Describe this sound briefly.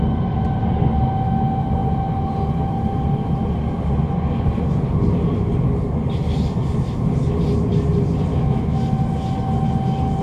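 Inside a Kawasaki Heavy Industries C151 metro car with GTO-VVVF traction.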